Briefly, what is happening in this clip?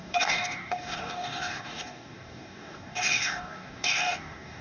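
Metal camping cookware clinking against a cast iron skillet as broth is poured into it from a pot: several sharp clinks.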